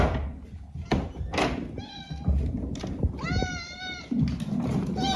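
A cat meowing faintly, three times: a short meow about two seconds in, a longer wavering one around three and a half seconds in, and another starting near the end. A soft knock at the start as the door is opened.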